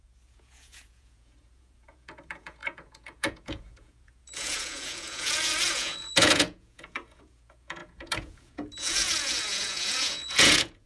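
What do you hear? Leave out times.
DeWalt cordless drill/driver driving pocket-hole screws into a wooden brace.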